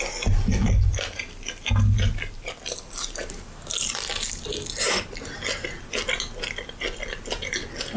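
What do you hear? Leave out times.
Close-miked biting and chewing of pizza: a steady run of small wet mouth clicks and crackles.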